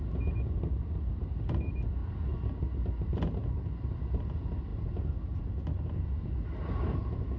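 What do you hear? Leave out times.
Tokaido Line electric train running, heard from inside the front car: a steady low rumble.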